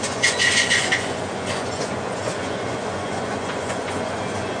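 Interior running sound of an Isuzu Erga QPG-LV234L3 city bus: a steady engine and road drone. A little under half a second in comes a brief, louder high-pitched squeal-and-hiss lasting under a second.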